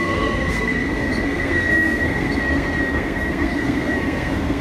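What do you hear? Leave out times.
Double-stack container cars of a CN freight train rolling past with a steady rumble of wheels on rail. High-pitched wheel squeal comes and goes as the wheels work through the curve.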